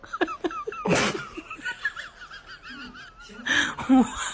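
Laughter, high and wavering, with a short loud noisy burst about a second in and another loud burst of laughter near the end.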